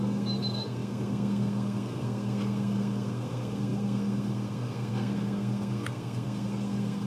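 Steady low mechanical hum of kitchen equipment, swelling and easing every second or so, with a sharp click about five and a half seconds in and another near the end.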